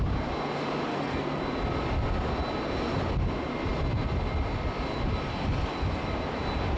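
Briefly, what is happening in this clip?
Boeing 787-9 airliner's jet engines running at taxi power: a steady rush with a faint high whine.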